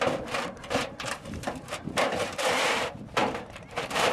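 Sheet-metal roof flashing scraping and flexing against asphalt shingles as it is worked into place and slid up under them, in a string of irregular scrapes and rustles.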